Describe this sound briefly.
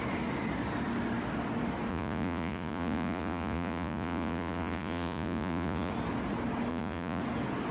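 An N700-series Shinkansen standing at the platform, its on-board equipment giving a steady whirring noise with a low hum.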